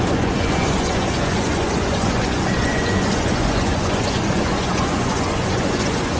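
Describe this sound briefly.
Steady rain falling, an even hiss of water that does not let up.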